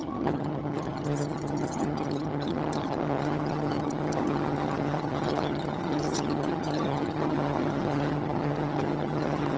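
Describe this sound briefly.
Steady road and wind noise from a car driving at highway speed, with a constant low drone.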